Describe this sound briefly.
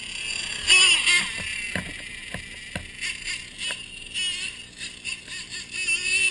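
Motor of a radio-controlled model snowmobile whining, its pitch rising and falling with the throttle, with scattered light clicks from the track in the snow.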